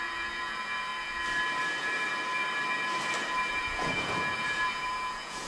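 Stockholm metro train standing at an underground platform. A steady whine of several high tones begins just after the start and stops near the end, with a short low hiss about three and a half seconds in.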